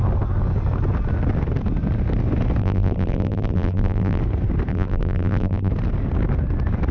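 Harley-Davidson Ultra Limited's V-twin engine running steadily at road speed, its low rumble mixed with heavy wind buffeting on the microphone.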